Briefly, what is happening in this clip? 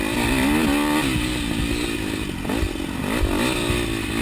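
Dirt bike engine revving up and falling back again and again as the bike is ridden along a rough trail, with occasional knocks and clatter from the bike.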